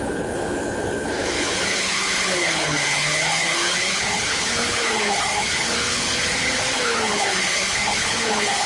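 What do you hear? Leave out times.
Supercharged 50cc two-stroke engine running hard on a dyno.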